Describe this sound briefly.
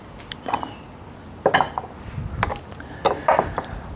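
Small wooden prep bowls handled and stacked on a wooden butcher-block board: scattered knocks and clinks.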